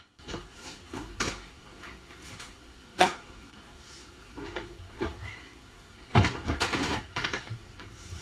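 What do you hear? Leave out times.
Spatula scraping and knocking against a stainless steel mixing bowl as cake batter is poured out into a metal tube pan: scattered clinks and scrapes.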